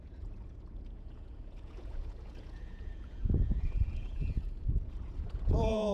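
Wind buffeting the microphone as a low rumble, gusting harder from a little past halfway. A faint thin whistling tone sounds briefly in the middle.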